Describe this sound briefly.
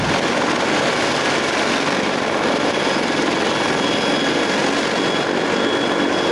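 Sikorsky CH-53K King Stallion heavy-lift helicopter running on the ground, its three turboshaft engines and turning rotors making a steady, dense noise.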